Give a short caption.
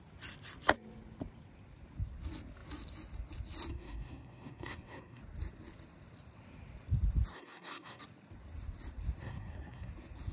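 Kitchen knife sawing and cutting through a raw goose's wing joint on a wooden cutting board. It makes a run of short rasping strokes, with a few sharp clicks of the blade.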